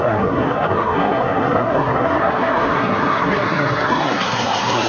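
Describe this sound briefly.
The single RD-93 turbofan engine of a JF-17 Thunder fighter jet, heard as a loud, continuous jet rush as the jet climbs past.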